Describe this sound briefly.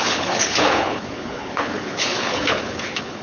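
Kitchen work sounds: scattered knocks and clinks of utensils.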